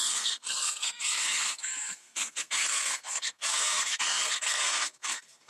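Small electric gear motors of 1/24-scale Diecast Masters RC construction models whirring in short stop-start bursts, with a gritty scraping of dirt and gravel.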